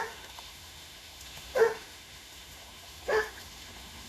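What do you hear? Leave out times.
Water falling steadily from a pond filter outlet into a koi pond, with about ten short, sharp, loud sounds at irregular intervals over it.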